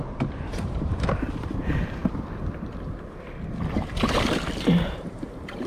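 Wind buffeting the microphone over water lapping against a fishing kayak's hull, with scattered small clicks and a brief louder noisy burst about four seconds in.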